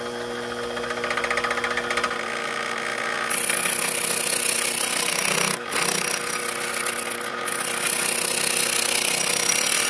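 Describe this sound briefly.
Vevor 7x14 mini metal lathe running with a steady motor whine while turning a cleanup cut on the outer side of a metal adapter plate.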